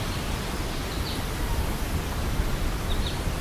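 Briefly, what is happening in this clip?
Wind over a ripe wheat field: a steady rustling hiss with gusts buffeting the microphone in low rumbles.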